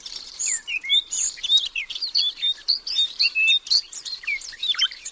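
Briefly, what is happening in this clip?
A chorus of small songbirds chirping and singing, many short high chirps overlapping.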